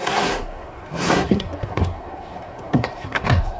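Handling noises from a plastic-cased site transformer and its plugs: rubbing and shuffling at first, then a few sharp knocks and clicks about two and a half seconds in.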